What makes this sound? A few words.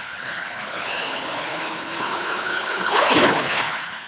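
R/C car motor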